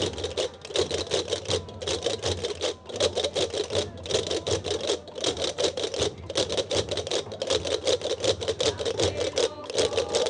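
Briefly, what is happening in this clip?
Many Gomeran chácaras (large wooden castanets) clattering fast and loud together over the beat of goatskin hand drums (tambores), with a few short breaks in the clatter.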